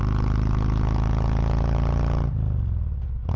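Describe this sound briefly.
Harley-Davidson Street Glide Special's Milwaukee-Eight V-twin running through a Reinhart DBX45 exhaust at road speed.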